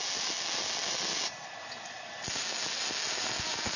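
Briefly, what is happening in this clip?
MIG welder arc crackling and sizzling as fittings are welded onto a steel cylinder.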